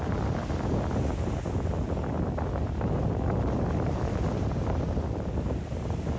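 Wind buffeting the microphone: a steady, loud, low rumble that flutters with the gusts.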